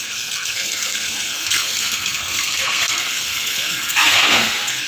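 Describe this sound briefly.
Flow wrap packaging machine running, a steady mechanical hiss and rattle with louder hissing surges a few times.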